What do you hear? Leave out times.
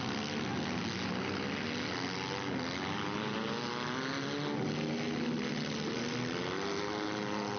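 Several small-car engines revving up and down at once, their pitches rising and falling over one another in a continuous din, as compact demolition derby cars drive and manoeuvre in the arena.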